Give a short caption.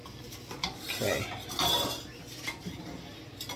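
Kitchen utensils and a plate being handled around a stovetop: a few separate light clinks and clatters as a spoon and spatula are set down and picked up, over a low steady hum.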